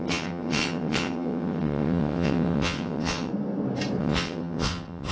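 Hammer striking hot half-inch steel bar on the anvil horn as the bar is curled into a ring: about ten sharp metallic blows at an uneven pace, some with a brief ring.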